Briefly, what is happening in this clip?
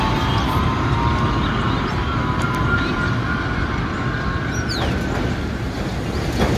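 New York City subway trains on an elevated steel line: a steady rumble of wheels on rails.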